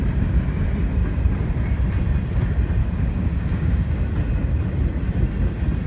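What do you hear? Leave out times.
CSX freight train's diesel locomotive horn sounding a chord of several tones.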